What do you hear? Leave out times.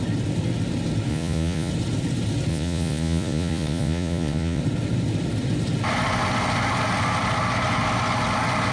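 Bizon combine harvester running while harvesting wheat.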